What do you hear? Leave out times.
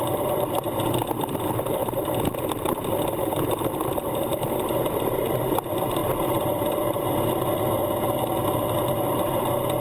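Adventure motorcycle engine running steadily while riding on a gravel track, with wind and tyre noise mixed in.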